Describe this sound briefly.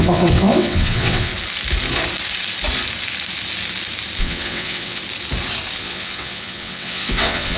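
Spiced mustard oil with chilli paste and masala sizzling and frying in an iron karahi.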